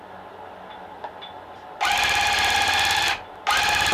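Electric cut-pile rug tufting gun running in two bursts of about a second each, a fast steady buzzing chatter as it punches yarn through monk's cloth. There is a short pause between the bursts.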